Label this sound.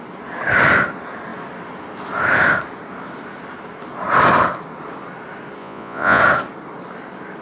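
breathing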